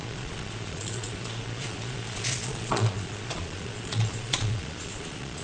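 A few scattered keystrokes on a computer keyboard, entering values into the software, over a steady low hum in the room.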